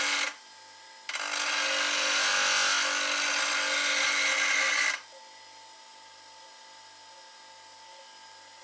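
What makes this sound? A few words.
bench grinder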